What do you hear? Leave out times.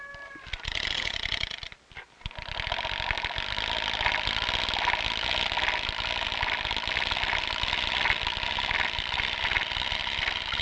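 Continuous high-pitched squeal of a hand-turned wooden rope-twisting device as fibre is twisted into rope, wavering a little in pitch as it turns.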